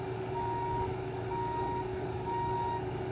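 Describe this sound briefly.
Bobcat E26 mini excavator engine and hydraulics running with a steady drone and whine while its travel alarm beeps rapidly and evenly as the machine tracks on the trailer's steel ramps.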